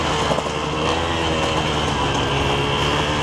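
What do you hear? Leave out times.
KTM 150 XC two-stroke dirt bike engine at racing revs.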